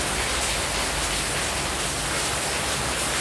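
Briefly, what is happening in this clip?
Heavy rain falling steadily, with water pouring off a roof edge and splashing onto a courtyard floor and potted plants.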